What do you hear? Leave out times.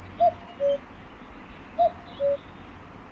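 Common cuckoo calling its two-note "cuck-oo", a higher note dropping to a lower one.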